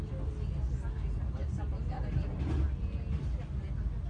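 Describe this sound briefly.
Steady low rumble of a passenger train carriage running along the track, heard from inside the cabin, with passengers talking in the background.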